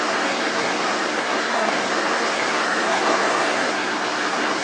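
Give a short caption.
Small Mediterranean waves breaking and washing in the shallows: a steady rushing of surf.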